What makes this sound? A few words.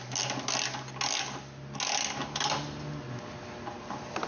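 ratchet wrench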